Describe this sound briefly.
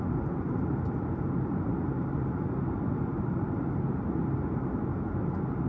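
Steady, unchanging cabin roar of a Boeing 737-9 MAX in flight: noise from its CFM LEAP-1B turbofan engines and rushing airflow, mostly a low rumble.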